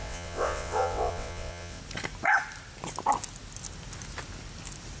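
Pit bull-type dog giving a few short yelps, then one loud bark about halfway through and a shorter bark just after.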